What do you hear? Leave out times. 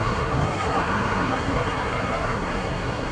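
A vehicle passing by on the road.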